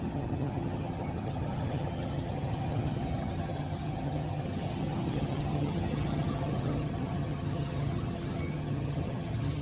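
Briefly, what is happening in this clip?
EMD four-axle diesel locomotive's engine running close by as the unit rolls past.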